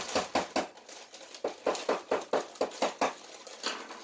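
A quick run of sharp knocks, about four or five a second: a short burst at the start, a longer one from about one and a half to three and a quarter seconds in, and a couple more near the end.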